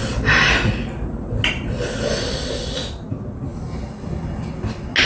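A woman's sharp, hissing breaths in and out through the mouth, from the heat of spicy food she is eating; several short breaths, the loudest one sudden and near the end.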